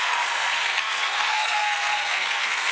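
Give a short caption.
Large audience applauding steadily, with voices calling and cheering out over the clapping now and then.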